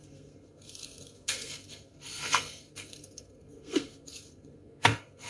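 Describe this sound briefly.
Brown sugar being spooned onto a plastic serving tray and spread with a metal spoon: irregular gritty scrapes and pouring hisses, with a few sharper clicks of the spoon against the tray.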